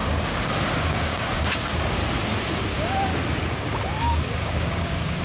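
Surf washing up on a sandy beach, with wind buffeting the microphone. A single sharp click about one and a half seconds in, and a few faint, short rising shouts, like far-off children, in the second half.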